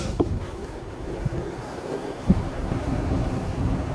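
Over-and-under shotgun fired once: a sharp, loud report with a short ringing tail, then a fainter sharp crack about half a second later.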